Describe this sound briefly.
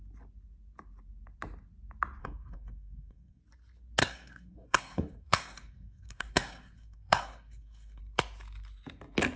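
Silicone pop-it fidget toy bubbles being pressed through one by one, each giving a sharp pop.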